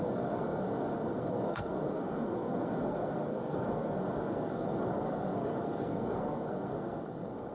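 Underwater chorus of many snapping shrimp: a dense, steady hiss of tiny snaps with one sharper snap about two seconds in, fading out near the end.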